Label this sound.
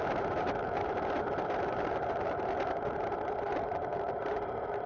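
motorcycle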